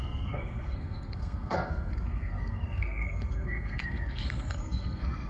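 A cat eating dry kibble, with a few sharp crunches, the loudest about one and a half seconds in. Birds chirp now and then in the background over a steady low rumble.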